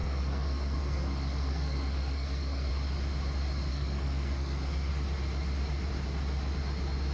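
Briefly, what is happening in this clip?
Machinery in a bulk carrier's engine room running: a loud, steady din with a deep low hum and a few faint high steady tones.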